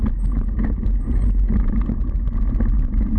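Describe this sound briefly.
Mountain bike ridden fast over a rough dirt singletrack, heard from a GoPro mounted on the bike: heavy wind rumble on the microphone with constant rattling and clicking from the bike and tyres over the bumps.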